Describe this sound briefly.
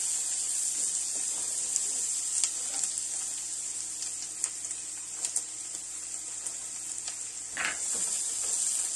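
Diced onion and vegetables sizzling in oil in a nonstick saucepan: a steady high hiss, with small scrapes and taps from a silicone spatula stirring.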